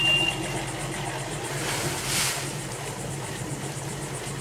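Mercruiser 7.4-litre MPI V8 inboards idling on a cold start, with a short high beep at the very start. About two seconds in a brief hiss comes as the starboard engine joins and its exhaust water churns out at the stern.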